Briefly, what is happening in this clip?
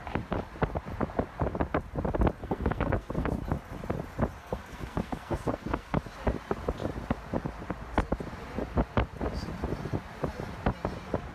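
Wind buffeting the microphone in dense, irregular gusts over the road noise of a car driving along city streets.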